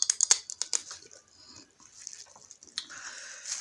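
Close-miked eating of snow crab: biting, sucking and chewing meat from the shell, with a quick run of sharp clicks and crunches in the first second, then quieter chewing.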